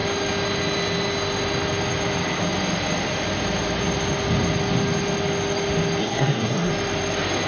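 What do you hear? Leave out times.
High-speed spindle of a CNC router running steadily while its engraving bit cuts into a brass cylinder turned on a rotary axis. It gives a steady whine made of several held pitches over the grinding of the cut.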